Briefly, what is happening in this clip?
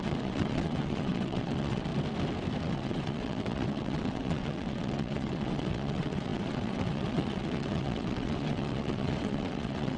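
Rain falling on a car's roof and windows, heard from inside the cabin: a steady, dense patter of drops over a muffled low rumble.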